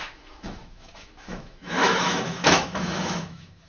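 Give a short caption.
Folding army cot's end bar popping into its leg fittings.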